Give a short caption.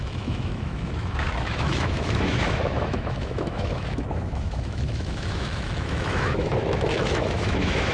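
Rockfall on a mountainside: a deep continuous rumble of tumbling rock and debris.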